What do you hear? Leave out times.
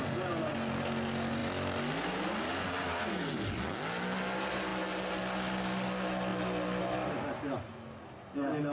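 Loud drag-racing car engine running.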